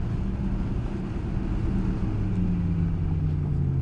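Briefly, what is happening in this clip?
Snowmobile engine running along a trail over a steady rush of noise.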